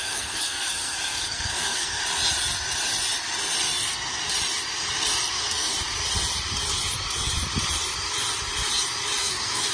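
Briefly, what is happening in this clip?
Electric angle grinder's abrasive disc grinding the edges of steel cleaver blades to sharpen them.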